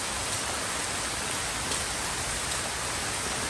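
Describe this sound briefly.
Steady rain falling, an even hiss with a few separate drops standing out now and then.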